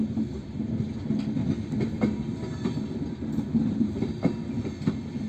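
LHB passenger coaches rolling past on a departing train: a steady rumble of wheels on rail, with a few sharp clicks from the wheels along the way.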